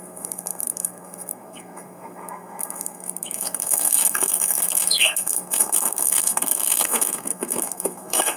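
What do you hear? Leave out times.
Crinkling and rustling of plastic and card packaging handled by hand.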